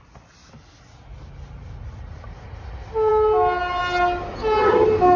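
An approaching train sounds its two-tone horn, a high note then a low note, given twice, over the growing rumble of the train.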